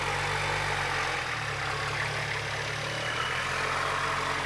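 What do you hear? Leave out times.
Nissan GQ Patrol's engine working at low speed off-road, the revs rising several times and dropping back between them as the 4WD crawls up a rutted track.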